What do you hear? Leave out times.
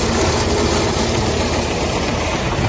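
A tractor engine running steadily under load, with a tractor-mounted wheat reaper's cutter bar and conveyor working through the crop.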